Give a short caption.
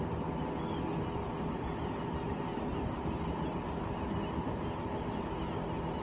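Truck-mounted crane's diesel engine running steadily with a continuous droning hum while it holds the sailboat in its slings.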